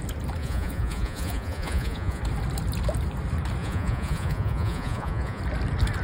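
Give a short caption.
Steady low rumble of wind on the microphone, with faint trickling water and a few light ticks.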